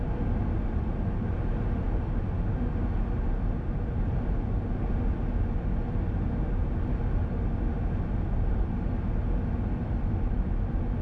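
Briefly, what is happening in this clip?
Car driving at a steady speed: constant engine and tyre road noise, strongest in the low end and unchanging throughout.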